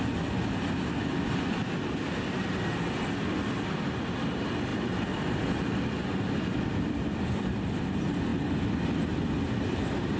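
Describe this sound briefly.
A long freight train of open high-sided Eanos wagons passes at close range, its steel wheels running loud and steady on the rails. Repeated clacks of the wheels over rail joints run through it.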